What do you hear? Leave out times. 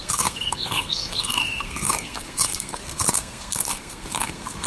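A hairy caterpillar chewing through a leaf edge.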